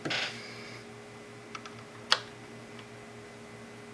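Small clicks and one sharp tap about two seconds in, from the soldering iron and solder wire working the header pins on the board, over a steady electrical hum.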